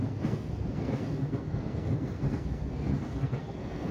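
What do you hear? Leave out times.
A container freight train hauled by a JR Freight EF210 electric locomotive passes through a station at speed.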